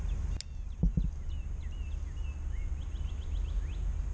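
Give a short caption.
Outdoor ambience on a breezy pond bank.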